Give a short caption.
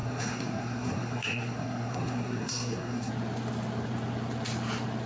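A person sipping a drink from a glass, with a few faint lip smacks and clicks, over a steady low hum in a quiet room.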